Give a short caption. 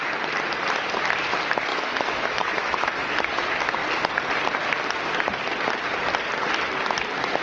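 Theatre audience applauding, a dense, steady wash of many hands clapping at once.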